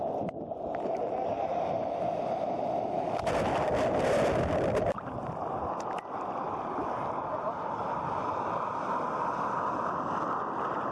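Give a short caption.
Sea waves washing and sloshing around a camera held at the water's surface in the surf.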